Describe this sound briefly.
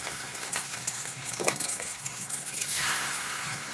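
Marinated chicken pieces frying in hot sunflower oil: a steady sizzle dotted with small crackles.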